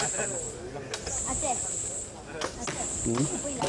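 Machetes chopping bamboo: about five sharp strikes at irregular intervals, with people talking in the background.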